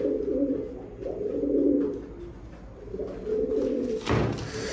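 Pigeons cooing: several low coos in a row, each about a second long. A sharp knock cuts in about four seconds in.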